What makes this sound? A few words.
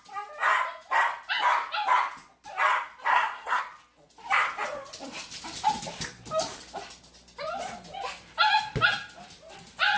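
dog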